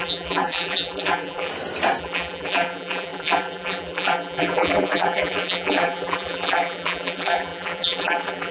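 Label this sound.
hoist chain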